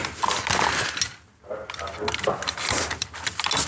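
Metal rope access hardware (carabiners and descender) clinking and clicking as the technician handles it on the rope, a scatter of sharp irregular clicks with a brief silent gap about one and a half seconds in.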